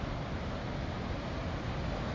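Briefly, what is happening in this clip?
Fast, heavy glacier-fed mountain stream rushing past, a steady, unbroken rush of water.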